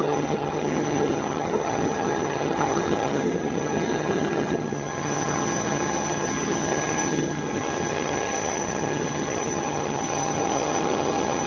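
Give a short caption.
Deep, steady rumble of an airliner's landing roll heard from inside the cabin.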